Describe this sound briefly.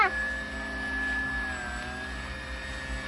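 Motor of a radio-controlled model Avro Baby biplane in flight.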